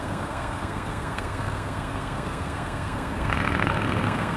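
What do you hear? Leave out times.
Steady vehicle noise.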